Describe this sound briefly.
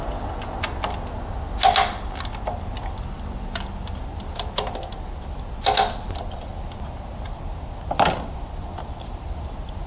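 Hand tools and engine parts clicking and clinking irregularly as they are handled on top of a car engine, with two louder stretches of noise.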